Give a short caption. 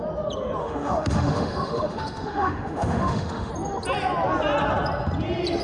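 Basketball dribbling on a hardwood gym floor, a run of ball bounces throughout.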